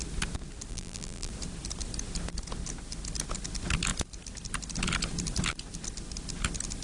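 Computer keyboard keys tapped and a mouse clicked: light, irregular clicks, with a few louder ones around the middle.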